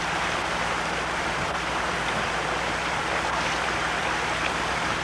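Steady rush of river water: an even hiss of flowing current, with a faint low steady hum beneath it.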